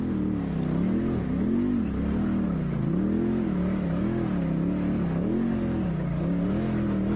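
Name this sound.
UTV engine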